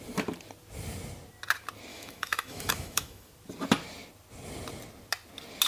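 Irregular sharp clicks and short bursts of rustling as a new heat gun is taken out of its packaging and handled.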